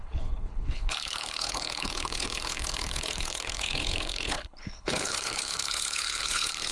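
A mechanical rattling with a steady whirring note, in two stretches of about four seconds each that start and stop abruptly.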